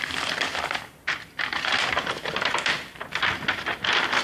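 Large paper sewing-pattern sheets rustling and crinkling as they are unfolded and turned over by hand, in several bursts with short pauses between.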